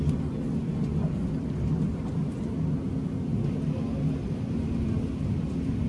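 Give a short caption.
Cabin noise inside an Airbus A380 climbing just after takeoff: a steady low rumble of engines and airflow.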